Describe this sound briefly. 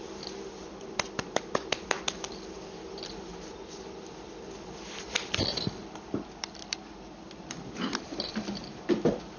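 A sphynx kitten playing with a hand and a wand toy, chewing at the fingers: clusters of small clicks and rustles over a steady low hum.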